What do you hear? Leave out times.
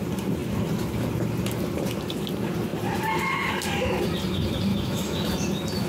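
A stray cat chewing dry kibble off a tiled floor, with a few small sharp clicks.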